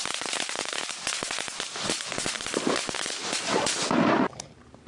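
Ground fountain firework spraying sparks with rapid, dense crackling, ending in a short hiss as it burns out about four seconds in.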